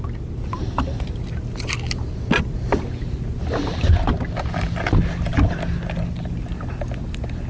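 A few knocks and clunks on a fishing boat over a steady low hum, the loudest a little after halfway.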